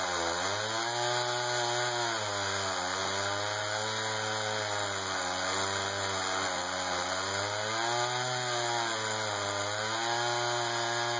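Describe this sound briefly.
Echo CS-500VL two-stroke chainsaw with a 20-inch bar cutting through thick red oak at full throttle.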